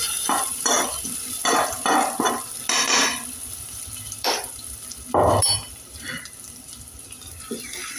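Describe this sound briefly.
A metal spoon scraping and knocking against a non-stick wok as a fried coconut-and-mustard-seed tempering is scraped out into a clay pot of curry, with a sizzle as the hot tempering hits the curry.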